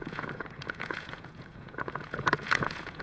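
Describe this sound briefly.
Water rushing and splashing against an inflatable tube towed at speed behind a jet ski, with irregular sharp slaps as it crosses the wake and spray hits the camera.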